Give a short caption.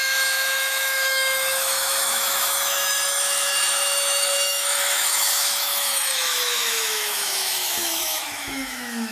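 Makita 3709 trim router running at full speed with a steady high whine while its bit cuts a rabbet about 3.5 to 4 mm deep along the edge of a pine board.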